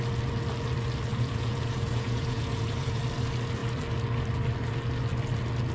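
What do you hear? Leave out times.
Raw shucked oysters slid from a bowl into a pan of simmering tomato sauce with a wooden spatula, over a steady low mechanical hum.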